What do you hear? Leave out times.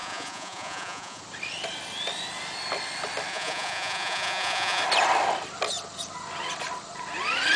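Electric motor and gears of a Tamiya TT-01 radio-controlled Subaru Impreza whining as it drives, the pitch sweeping up with each burst of throttle and falling away as it slows, again and again.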